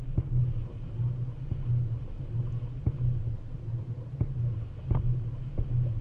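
Low rumble carried through a fishing kayak's hull, pulsing evenly a little under twice a second, with a few sharp knocks scattered through it.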